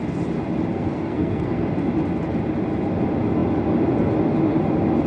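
Cabin noise of a Boeing 737-800 taxiing, heard from a window seat: a steady rumble and hum from its CFM56 engines at low thrust, growing a little louder in the second half.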